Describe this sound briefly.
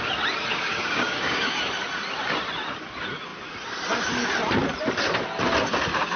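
Traxxas Slash electric RC short-course trucks racing on a dirt track, their motors whining and rising and falling in pitch with the throttle.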